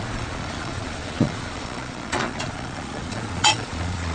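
Stainless steel kettles clinking and knocking against each other and the galley stove as they are handled, a few separate clinks, the loudest a ringing metallic one about three and a half seconds in, over a steady background rumble.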